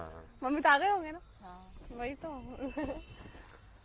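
A woman's voice laughing and making short vocal sounds without clear words, the loudest peal about a second in.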